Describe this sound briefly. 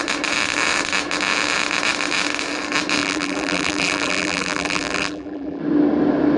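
Welding arc crackling as a patch is welded into a 1955 Fordson Major's sheet-steel nose cone.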